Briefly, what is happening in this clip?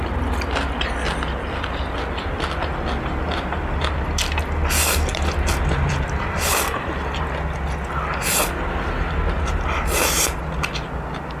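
Close-miked eating: chewing instant noodles.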